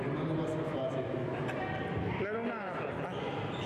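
Speech: a man talking into a handheld microphone.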